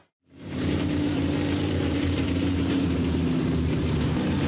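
Mega truck's engine idling steadily, fading in from silence about half a second in.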